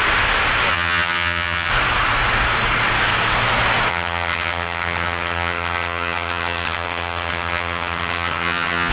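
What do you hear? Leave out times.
Airbus A330-200's two Rolls-Royce Trent 700 turbofans at takeoff thrust: steady, loud jet noise with a deep rumble as the airliner rolls down the runway and climbs away.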